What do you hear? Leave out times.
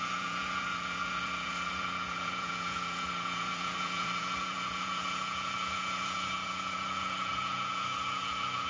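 Car's rear tyres spinning in a stationary burnout: a steady high-pitched tyre squeal over the engine held at high revs.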